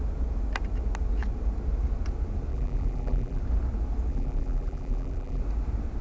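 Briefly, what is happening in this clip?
A car driving slowly, heard from inside the cabin: a steady low rumble of engine and tyres, with a few light clicks scattered through it.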